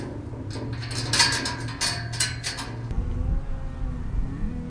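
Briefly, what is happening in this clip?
Beef cows of a Simmental herd mooing.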